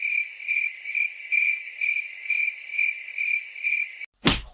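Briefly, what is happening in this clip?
Cricket chirping.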